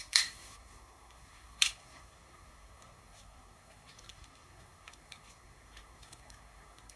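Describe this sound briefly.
Plastic toy .45 ACP rubber-bullet revolver being handled.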